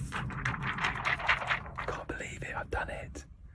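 A man whispering excitedly, breathy and without voiced pitch, for about three seconds, then quiet near the end.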